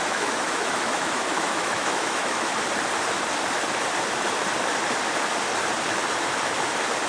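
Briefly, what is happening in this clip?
Small mountain-stream waterfall splashing into its pool.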